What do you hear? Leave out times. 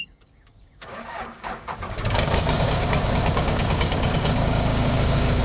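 Case 580E backhoe's diesel engine being started.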